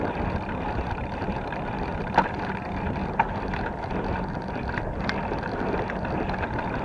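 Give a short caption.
Mountain bike riding along a paved road: a steady rush of wind noise on the action camera's microphone mixed with tyre and road noise and the odd click or rattle.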